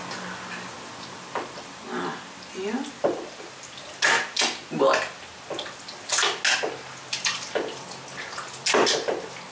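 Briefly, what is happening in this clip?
Wet paper pulp being scraped out of a stainless-steel food-processor bowl with a plastic spatula and dropped into a plastic tub: irregular sharp knocks and scrapes of the spatula against the bowl, with soft wet plops of pulp.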